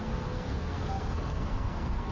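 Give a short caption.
City street traffic: cars and a box truck driving through an intersection, a steady rumble and tyre hiss with some wind on the microphone.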